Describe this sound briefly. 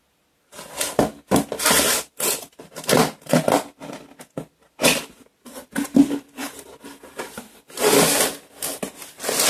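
Plastic zip bags crinkling and a cardboard box being handled, with metal accessory blades clinking inside the bags in irregular bursts.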